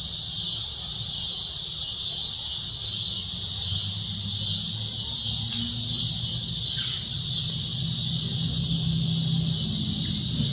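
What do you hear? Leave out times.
Steady, unbroken chorus of evening insects, a high even trill with no pauses.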